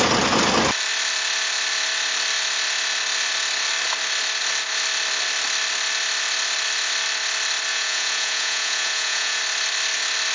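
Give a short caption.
Loader tractor engine running with a steady, high-pitched whine.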